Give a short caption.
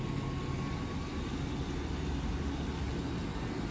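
Siemens Vectron electric locomotive slowing to a stop.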